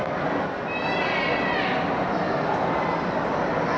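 A child's high-pitched squeal, about a second long and falling in pitch at the end, over the steady chatter of a crowded ice rink.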